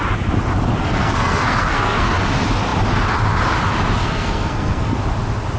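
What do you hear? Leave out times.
Wind buffeting the camcorder microphone with a steady low rumble.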